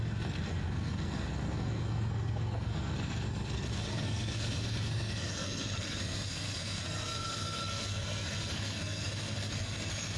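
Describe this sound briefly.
Diesel freight locomotives pulling a train past with a steady low engine drone.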